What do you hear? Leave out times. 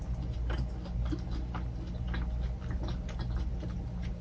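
Biting and chewing of ripe cantaloupe close to the microphone, with many short scattered mouth clicks, over a steady low hum.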